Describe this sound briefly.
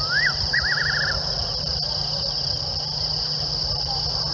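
Night chorus of insects, a steady high-pitched shrilling. About half a dozen times an unseen animal calls over it with a few rising whistled notes that run into a quick trill.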